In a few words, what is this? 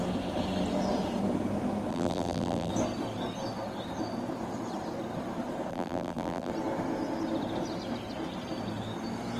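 tram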